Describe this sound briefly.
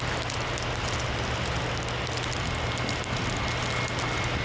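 Wet snow falling steadily, a dense fine crackling patter on the pop-up tent canopy and plastic sheeting. Under it runs a steady low hum.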